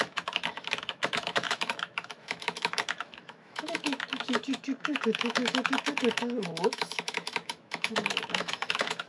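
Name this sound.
keyboard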